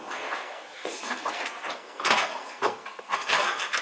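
Footsteps scuffing over a littered floor, with rustles and a few light knocks, irregular and loudest a little past halfway.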